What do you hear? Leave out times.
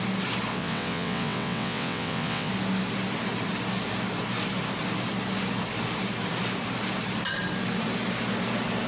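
Brand-new stainless door-type commercial dishwasher running its wash cycle: a steady pump hum under the even rush of water spraying inside the cabinet.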